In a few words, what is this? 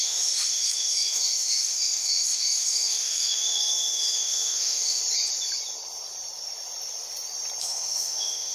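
cricket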